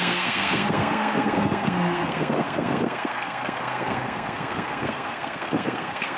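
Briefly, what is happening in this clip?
Diesel engine of a 12-wheel dump truck running and revving up and down as it tips its bed, with the load of dirt sliding out.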